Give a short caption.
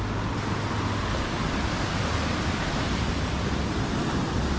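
Surf breaking and washing up a sandy beach: a steady rush of waves, with an uneven low rumble of wind buffeting the microphone underneath.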